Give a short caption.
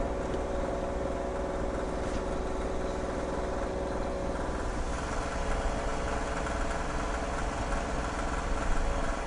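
Portable generators running steadily: a constant engine hum with a few held tones.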